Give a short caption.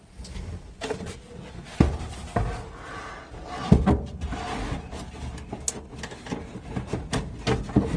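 Irregular knocking, tapping and rustling as a cardboard glove-box liner is worked into the metal glove-box opening of a 1949 GMC pickup's dash, with a few sharper knocks scattered through.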